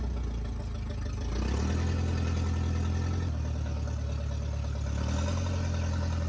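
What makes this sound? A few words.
forklift engine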